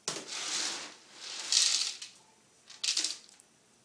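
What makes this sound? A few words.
dog kibble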